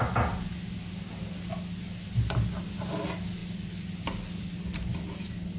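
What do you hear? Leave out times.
A crepe frying in a pan with a faint steady sizzle. A wooden spatula knocks and scrapes against the pan a few times.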